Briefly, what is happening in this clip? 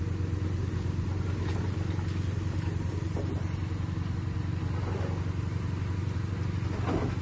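Diesel engines of heavy earthmoving machinery running steadily.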